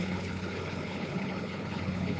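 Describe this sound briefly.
Kubota DC70 combine harvester's diesel engine running steadily as the machine crawls through a muddy paddy.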